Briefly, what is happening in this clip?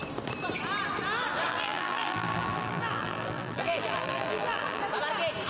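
Live sound of an indoor futsal match in a large, echoing hall: the ball being kicked and bouncing on the hard court, with players shouting to each other throughout.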